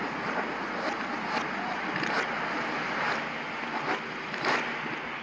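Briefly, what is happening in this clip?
Heavily distorted, effects-processed audio: a dense, steady hiss broken by frequent crackles.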